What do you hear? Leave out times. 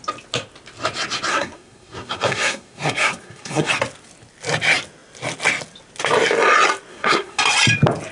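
Kitchen knife slicing raw meat into chunks on a wooden cutting board.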